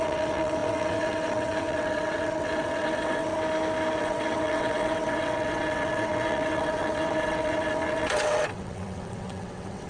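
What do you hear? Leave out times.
Epson L-series ink tank printer running its print-head cleaning cycle.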